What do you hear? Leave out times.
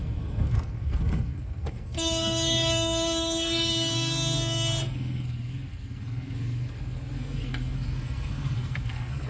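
Busy street traffic heard from inside a slowly moving car: a steady low rumble of engines and road noise.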